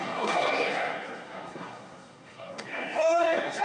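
Indistinct voices talking in a large, echoing hall. They fade for about a second in the middle, and a single sharp click comes near the three-second mark.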